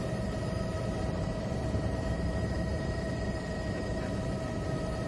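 Steady engine drone inside the cabin of a small aircraft in flight, a deep rumble with a constant whine of several fixed pitches on top.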